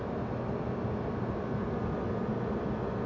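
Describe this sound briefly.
Small commercial refrigeration unit running steadily while it is charged with refrigerant, its compressor giving a continuous hum with a few steady tones.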